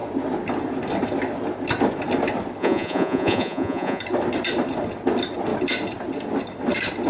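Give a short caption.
Beko WMB81445L front-loading washing machine tumbling a wet load in the main wash of a cotton 40°C cycle: a steady churning and swishing of clothes in the drum, with frequent sharp clicks and knocks.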